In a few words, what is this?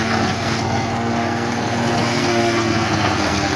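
tractor engine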